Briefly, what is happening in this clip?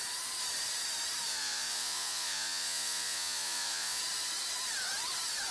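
3.5-inch cinewhoop FPV drone's brushless motors and propellers whining steadily, the pitch wavering up and down as the throttle is worked.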